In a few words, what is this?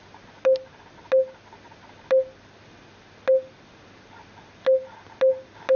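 bamboo tube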